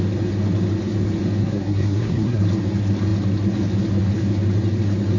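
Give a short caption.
Washing machine running with a steady low motor hum that does not change.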